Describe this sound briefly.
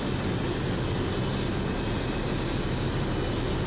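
Steady, loud mechanical drone with a constant low hum under an even hiss, unchanging throughout: industrial machinery running in the turbine hall during the crane lift.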